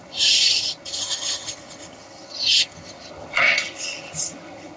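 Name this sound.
pencil writing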